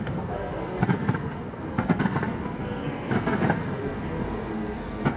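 Aerial fireworks shells bursting overhead: clusters of sharp bangs about once a second, the last one near the end.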